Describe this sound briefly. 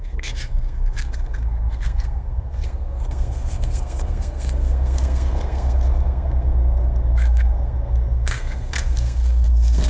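Paper rustling and crinkling as it is handled.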